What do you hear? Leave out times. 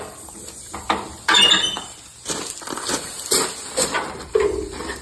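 Metal clanks and clicks from a Tommy Gate truck lift gate as its latches are worked by hand and the folded steel platform is handled: a run of sharp knocks.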